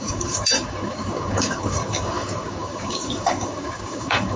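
Drinking from a glass: a handful of short, sharp clicks about a second apart, from swallowing gulps and the glass being handled, over a quiet room.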